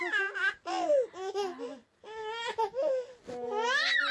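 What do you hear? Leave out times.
A toddler laughing in repeated bursts of giggles.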